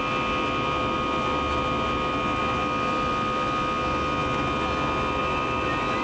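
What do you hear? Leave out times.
Airbus A321 jet engines and rushing air heard from inside the passenger cabin during the climb after takeoff. A steady noise with several steady high whining tones held over it.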